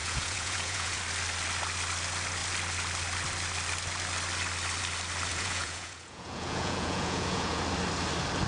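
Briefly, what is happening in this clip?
Steady rushing of floodwater in a rain-soaked street, with water gushing up out of storm drains.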